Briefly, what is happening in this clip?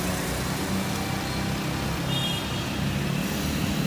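Steady rumble of road traffic going by.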